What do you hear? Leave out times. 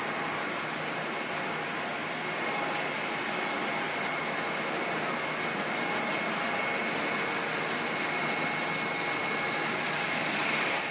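Snack food extruder running.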